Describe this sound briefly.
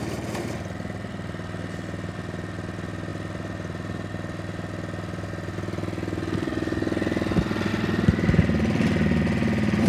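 The small engine of a WADO FS403 walk-behind spreader running steadily just after start-up.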